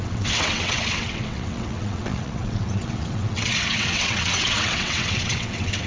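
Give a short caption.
Water running from a pull-down kitchen sprayer faucet and splashing into a stainless steel bowl as raw sea bream fillets are swished and rinsed by hand. The splashing comes in three spells.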